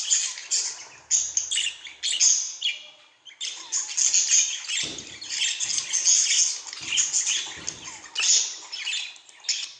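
Budgerigar warbling and chattering in rapid, continuous bursts of high chirps and squawks, with a brief pause about three seconds in.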